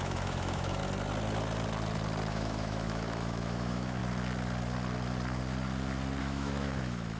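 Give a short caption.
Paramotor engine and propeller running.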